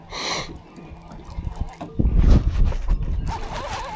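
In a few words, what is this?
wind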